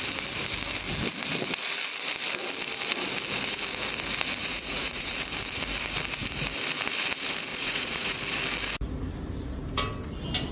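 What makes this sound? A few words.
welding arc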